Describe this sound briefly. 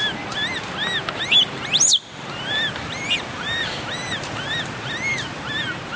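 Baby long-tailed macaque giving distress cries.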